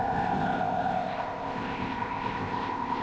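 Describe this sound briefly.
WAP-7 electric locomotive horn sounding as the train approaches.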